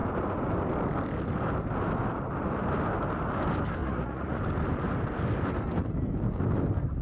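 Wind rushing over the microphone with engine and road noise from a moving vehicle, a loud, steady rush.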